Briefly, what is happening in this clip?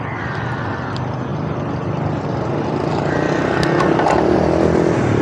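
Road bike riding with a body-mounted action camera: a steady rush of wind and tyre noise on asphalt.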